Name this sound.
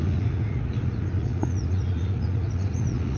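hum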